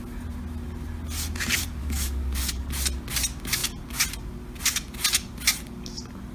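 A cat's claws scratching rapidly and repeatedly at a paperback book on a tabletop, about fourteen quick scratches starting about a second in.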